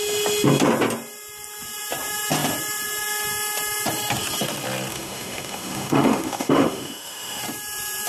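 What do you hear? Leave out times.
Electric-powered vertical log splitter working: a steady motor-and-pump whine while the ram drives a multi-blade wedge down through log rounds, broken by sharp cracks and knocks as the wood splits, over two splitting cycles.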